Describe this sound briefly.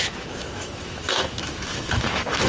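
Three sharp metallic clicks with light rattling between them, from a bolt-action .22 WMR rifle and its magazine and cartridges being handled while it is loaded.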